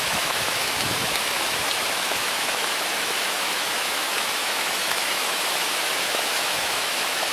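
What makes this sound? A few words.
rain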